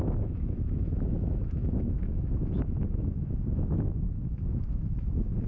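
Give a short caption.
Wind buffeting the microphone of a rider-mounted camera on a mountain bike going downhill on a dirt trail: a steady, loud low rumble, with frequent short knocks from the bike over the rough ground.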